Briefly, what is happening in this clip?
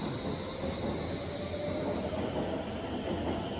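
Stockholm metro trains pulling out of a station. First a modern C30 train accelerates away with a rising motor whine over its wheel rumble.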